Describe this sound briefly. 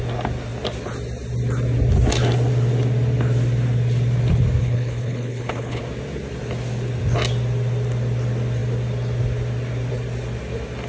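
A steady low mechanical hum runs throughout, with a handful of scattered sharp knocks and light rustles from handling while crocheting with a hook and yarn.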